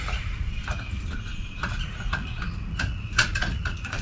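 Shotshell primers being tipped out of a primer box, the small metal primer cups dropping and clicking against each other in irregular light clicks.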